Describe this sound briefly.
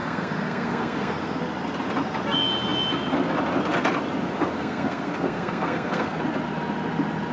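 Tata Hitachi hydraulic excavator running steadily as it digs and lifts soil, amid street traffic noise.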